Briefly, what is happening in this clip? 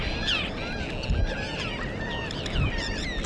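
A flock of water birds calling over the water: many short, overlapping calls in a steady chatter, with a few low thuds.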